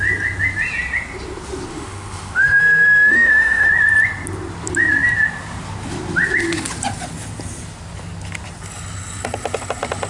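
Man whistling to call racing pigeons down into the loft: four rising, warbling whistles, with soft pigeon cooing beneath. About nine seconds in, a rapid fluttering rattle starts.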